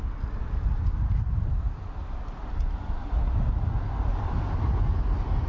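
Road traffic on a city street, a steady low rumble with a passing vehicle swelling and fading about two-thirds of the way through.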